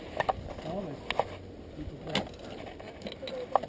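Mountain bike rolling slowly over a rooty dirt trail: a low rumble with a handful of sharp, irregular knocks and rattles from the bike.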